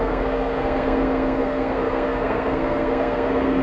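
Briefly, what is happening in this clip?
Jeep Wrangler driving.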